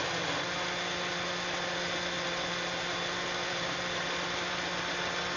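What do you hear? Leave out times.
Small countertop blender's motor running steadily, blending fruit into a smoothie.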